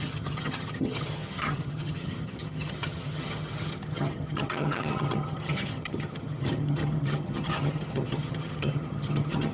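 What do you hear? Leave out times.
Gloved hands handling metal parts: irregular clicks, small knocks and rubbing as bolts are fitted into the variable speed pulley's bearing holder on a lawn tractor frame, with a few louder clatters.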